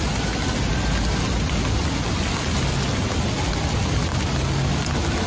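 Light rain falling, with scattered raindrops tapping on an umbrella propped over the camera. A low steady hum comes in near the end.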